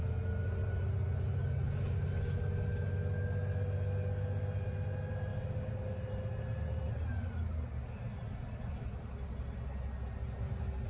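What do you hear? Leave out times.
City bus engine and drivetrain running under way.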